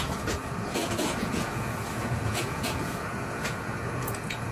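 Small clicks and knocks from phone parts and tools being handled on a workbench, sharpest in the first three seconds and fainter near the end.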